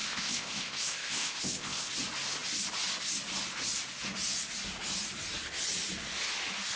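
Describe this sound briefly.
A chalkboard being wiped clean with a duster.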